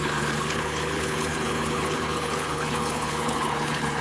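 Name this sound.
tractor engine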